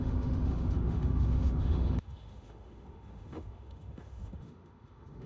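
Diesel Sprinter van's engine and road noise heard from inside the moving cab, loud and steady with a held hum. It cuts off abruptly about one and a half seconds in to much quieter outdoor sound with a few faint ticks.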